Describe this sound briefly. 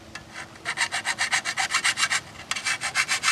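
Steel shovel blade being sharpened by hand.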